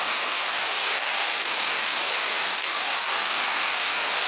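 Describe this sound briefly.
Steady rush of water from a 35-metre man-made indoor waterfall pouring down into its pool.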